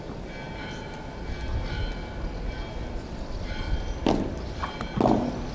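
Padel ball being struck: three sharp knocks of ball on racket, court and glass in the last two seconds, the last one the loudest.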